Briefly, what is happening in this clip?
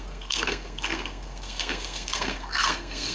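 Close-up chewing and crunching of potato chips.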